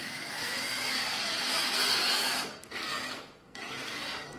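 Cordless drill-driver driving a drywall screw with a washer up through the light fitting into the plasterboard ceiling: one long run of nearly three seconds, then two short bursts as the screw is brought home.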